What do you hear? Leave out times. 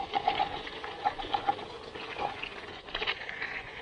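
Chilli simmering in a pot on a Trangia alcohol stove, bubbling and crackling with many small pops.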